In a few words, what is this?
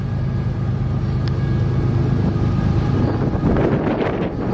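locomotive engine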